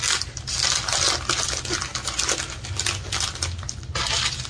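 Craft-kit packaging crinkling and rustling as it is handled: irregular crackles throughout, the loudest right at the start.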